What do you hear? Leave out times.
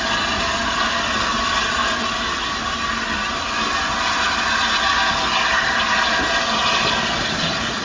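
LNER A3 Pacific steam locomotive 60103 Flying Scotsman and its coaches arriving at a platform.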